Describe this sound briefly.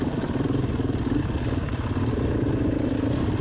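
Enduro motorcycle engine running loudly and continuously, its pitch wavering up and down.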